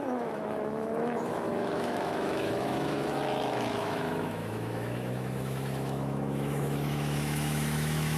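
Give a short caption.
Ford Mustang and Nissan Silvia S14 engines accelerating hard as the cars pull away, the pitch climbing and dropping back with each gear change.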